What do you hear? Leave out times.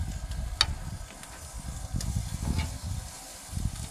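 Raw chicken pieces being laid with metal tongs onto a hot gas grill's grates and starting to sizzle, with four sharp clicks of the tongs against the grate. A low, uneven rumble sits underneath throughout and is the loudest sound.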